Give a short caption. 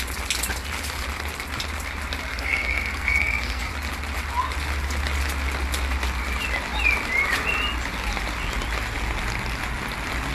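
Light rain dripping and pattering onto wet paving slabs, a faint steady hiss over a low rumble.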